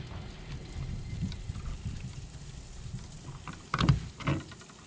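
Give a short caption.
Handling noise of electrical cable being worked by hand with wire strippers at a plastic exterior electrical box.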